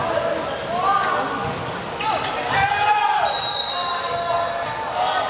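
Volleyball players and spectators shouting and calling across the hall, with a few sharp knocks and shoe squeaks on the court. A referee's whistle is blown once, for about a second, about three and a half seconds in: the signal for the serve.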